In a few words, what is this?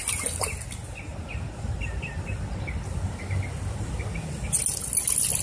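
bird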